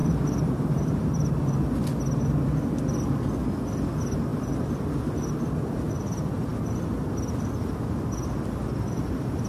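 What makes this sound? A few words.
cricket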